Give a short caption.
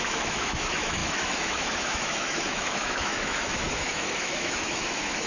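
Mountain stream running over rocks: a steady rush of water. A steady high-pitched hiss sits above it.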